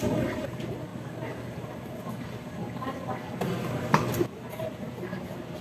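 Steady background hubbub of a public eating place with faint distant voices, and two sharp clicks about three and a half seconds in.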